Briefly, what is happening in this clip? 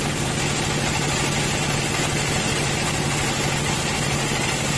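Band sawmill running steadily as its blade rips lengthwise through a log, the drive's steady hum mixed with the saw's cutting noise.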